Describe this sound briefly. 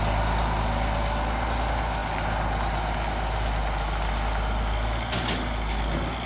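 Diesel semi-truck engine running steadily as the tractor pulls a lowboy trailer loaded with an excavator away down the street.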